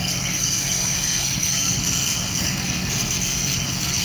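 Steady drone and hiss of a moored ferry's engines and funnel exhaust running at the quay, the funnel putting out dark smoke.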